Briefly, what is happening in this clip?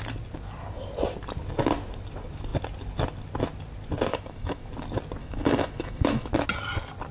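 Close-miked eating of baso aci tapioca meatballs and basreng in spicy broth: chewing and biting with wet mouth sounds and irregular sharp crunches and clicks.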